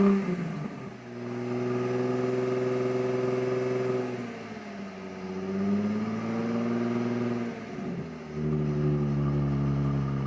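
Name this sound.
car engine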